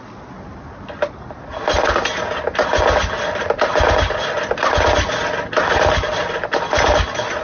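Yamaha 9.9 hp four-stroke outboard being pull-started on its recoil starter, one sharp, rattling pull about every second from about two seconds in. The engine turns over but does not catch: the owner puts this down to fuel starvation, no fuel reaching the carburettor.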